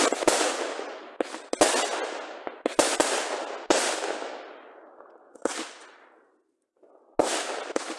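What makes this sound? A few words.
fireworks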